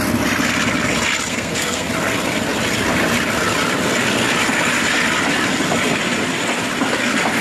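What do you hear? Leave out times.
Passenger train rolling through a junction: steel wheels clattering continuously over the points and rail joints, with a faint high wheel squeal on the curves.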